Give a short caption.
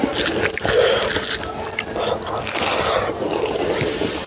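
Close-up eating sounds of rice and pork curry eaten by hand: chewing with many irregular wet mouth clicks and smacks, along with fingers mixing and scraping rice on the plate.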